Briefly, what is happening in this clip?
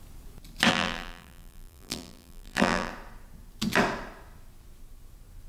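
A knife chopping down hard onto a wooden cutting board.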